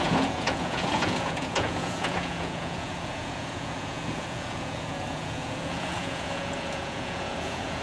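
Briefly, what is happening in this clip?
Heavy diesel engines running as a Liebherr R974B crawler excavator loads a Mercedes-Benz SK dump truck.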